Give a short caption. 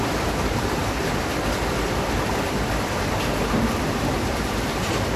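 Steady rushing noise of running water.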